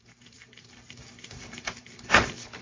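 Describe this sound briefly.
Small handling knocks on a PS4 Pro's metal shield plate as screws are started by hand.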